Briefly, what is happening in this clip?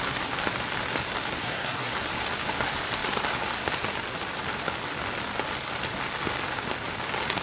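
Steady rain, a dense even hiss speckled with small drop ticks, with a faint low hum underneath.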